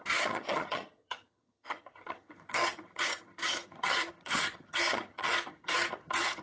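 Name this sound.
ratchet wrench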